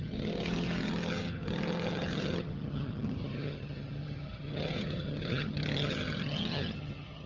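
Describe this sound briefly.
Off-road dirt bikes racing past one after another, engines revving up and dropping back as each one comes by and fades off.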